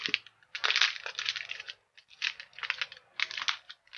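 Thin clear plastic sticker bag crinkling as fingers pull it from its paper pouch and handle it. It comes in about five crackly bursts with short pauses between them.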